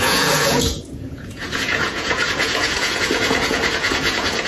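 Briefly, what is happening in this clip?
Shaving brush rubbing lather over two days of beard stubble: a soft, scratchy brushing of quick strokes.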